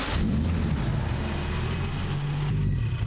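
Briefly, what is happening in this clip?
Nissan S13 drift car's engine running at a low, steady speed.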